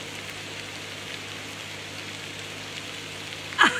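Cubed potatoes with cumin and mustard seeds sizzling steadily in a frying pan. A woman's voice comes in near the end.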